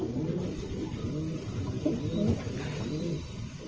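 Domestic pigeons cooing: a series of low, rising-and-falling coos, one after another, about one a second.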